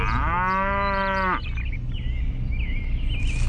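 A cow mooing once: one long call that rises, holds steady and stops abruptly about one and a half seconds in. Birds chirp briefly afterwards, and there is a short hiss near the end.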